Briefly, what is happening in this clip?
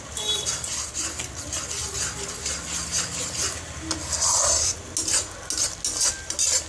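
Metal spatula stirring and scraping a thick masala paste around a metal kadai as it is fried (bhuna), in irregular strokes with clinks against the pan over a light sizzle.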